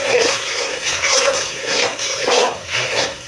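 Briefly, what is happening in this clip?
Onion, tomato and ground-spice masala sizzling in oil in a large metal karahi while a metal spatula scrapes and stirs it against the pan in quick repeated strokes, the sautéing (koshano) stage where the masala cooks down in the tomato's own juice.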